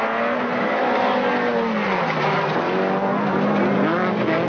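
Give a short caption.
Engines of several autocross race cars revving hard on a dirt track, their notes rising and falling and overlapping as they accelerate and lift off through the turns.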